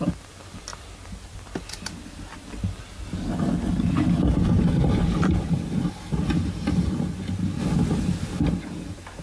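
Cat video audio played back through computer speakers: a low rumbling noise swells from about three seconds in and dies away before the end, with a few sharp clicks, the loudest just before the end.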